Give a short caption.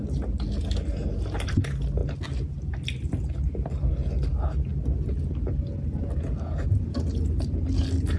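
Close-miked eating sounds: wet chewing and lip smacking of mouthfuls of rice and soft mutton liver curry, with the squish of fingers working the rice on the plate. Many small irregular smacks and clicks.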